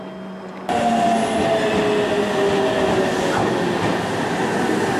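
Aichi Loop Railway 2000 series two-car electric train pulling into the platform. Loud rolling wheel and rail noise comes in suddenly about a second in, with whining tones that fall in pitch as the train slows to a stop.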